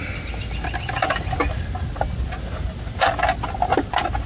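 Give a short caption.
Small clicks and taps from hands working wires into the screw terminal block of a pool pump timer, over a steady low rumble.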